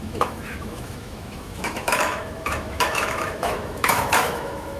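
Irregular clattering and knocks as a crow pecks at and picks up a plastic water-gallon cap on the floor of its wire cage, some knocks followed by a brief ringing.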